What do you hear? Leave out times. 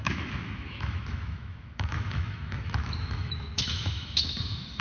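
A basketball bouncing on a hardwood gym floor.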